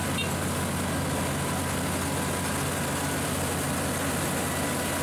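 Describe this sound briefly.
Rice combine harvester running steadily under load, its engine and threshing machinery working as it crawls through a muddy paddy cutting lodged, typhoon-flattened rice.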